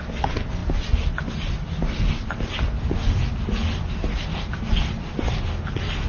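Footsteps of a person walking at a steady pace, about two steps a second, over a steady low rumble.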